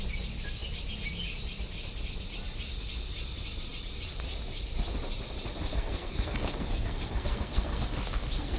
楊梅市富岡里, Taoyuan County - Abandoned factory
in theAbandoned factory, Birdsong sound, Cicadas sound, Traffic Sound, Far from the Trains traveling through
Taoyuan County, Taiwan